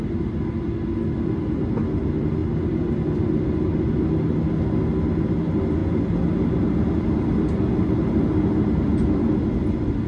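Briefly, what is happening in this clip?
Cabin noise inside a Boeing 737-800 taxiing: a steady low rumble from the idling CFM56-7B engines and the rolling airframe.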